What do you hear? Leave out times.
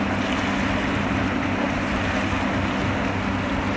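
A large passing ship's machinery droning as a steady low hum with several higher tones, over a steady rush of water and wind.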